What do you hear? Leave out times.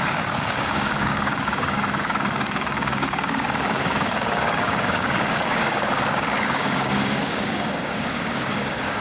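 Turbine helicopters running close by, with loud, steady rotor and engine noise.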